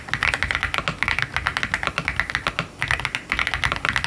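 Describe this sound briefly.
Continuous typing on an AULA F87 Pro mechanical keyboard fitted with AULA yellow V3 switches: a quick, steady stream of keystrokes, not very loud and moderately clacky.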